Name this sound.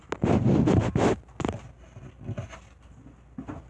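handling noise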